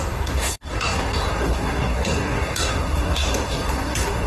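Chopsticks and spoons tapping and clinking lightly against ceramic bowls and plates while people eat, in scattered small clicks. The sound cuts out for an instant just before a second in.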